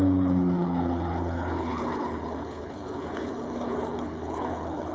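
North American Rockwell OV-10 Bronco's twin Garrett T76 turboprops passing by: the propeller drone drops in pitch through the first second as the aircraft goes past. It then settles into a steady lower drone with rushing noise that slowly fades.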